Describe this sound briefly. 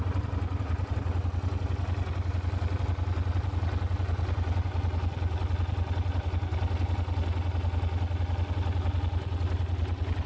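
Yamaha TDM900's 900 cc parallel-twin engine idling steadily.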